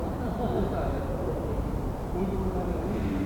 Berlin: Vermessungspunkt Friedel- / Pflügerstraße - Klangvermessung Kreuzkölln ::: 29.05.2011 ::: 00:14
Berlin, Germany, 29 May